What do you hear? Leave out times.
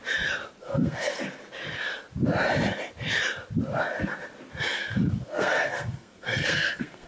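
A woman breathing hard in short rhythmic exhales while doing jumping gate swings. Repeated soft thuds come from her trainers landing on the exercise mat.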